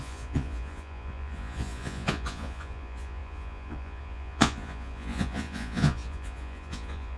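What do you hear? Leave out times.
Cardboard box being handled and opened by hand: scattered taps and knocks on the box.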